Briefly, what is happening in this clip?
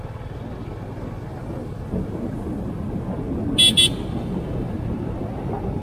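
Motorcycle engine running steadily under way, a constant low hum, with road and wind noise.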